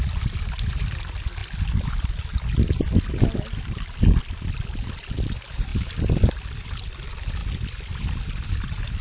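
A dog wading and splashing through a shallow stream, water trickling around its legs, with irregular louder splashes, the strongest about four and six seconds in.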